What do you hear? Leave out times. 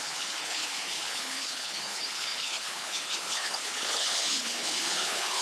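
Road traffic at an intersection: cars driving past, their engines rising and falling in pitch as they accelerate away, with tyre noise on the asphalt.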